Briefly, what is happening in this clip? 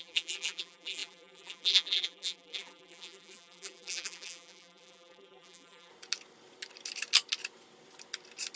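Ratcheting wrench clicking in quick runs as pulley bolts are run down on a Mercedes M119 V8's accessory drive, with light metal clinks of bolts and pulleys being handled.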